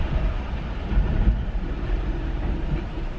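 Car cabin noise as the car rolls forward slowly: a steady low engine and tyre rumble.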